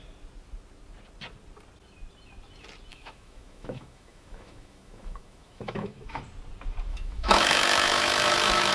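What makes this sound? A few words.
hammer, drill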